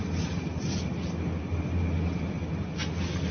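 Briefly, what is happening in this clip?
Gritty crunching and pattering as handfuls of damp white sand-cement mix are squeezed and let fall through the fingers, with scattered sharp crackles, over a steady low rumble.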